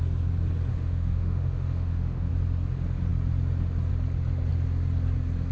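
Outboard motor running steadily with an even low drone as the skiff moves along, with water and wind noise around it.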